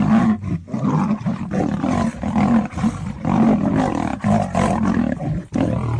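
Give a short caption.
Lion and tiger roaring and snarling.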